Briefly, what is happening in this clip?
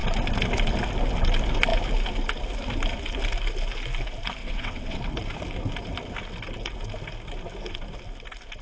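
Underwater ambience picked up by a submerged camera.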